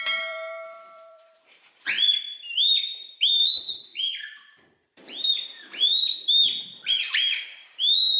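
An animal giving about a dozen high whistled calls, each rising then dropping in pitch, with a short pause midway. Before them a ringing tone fades out over about two seconds, and a rough, low sound begins just before the end.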